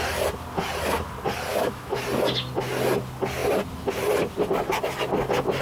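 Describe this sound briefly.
Marker pen squeaking and scraping on a large white sheet in a run of short, irregular strokes, as words are written and long lines are ruled across it.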